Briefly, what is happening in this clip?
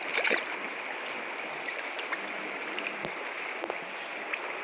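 Steady river current flowing and gurgling around a wading angler, with a few small splashes and clicks as a trout is handled and lifted from the net in the water.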